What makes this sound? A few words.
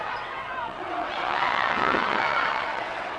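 crowd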